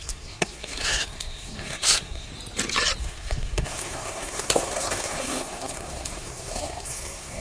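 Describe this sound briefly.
Steel ladle stirring thick, simmering lentil dal in a metal pot.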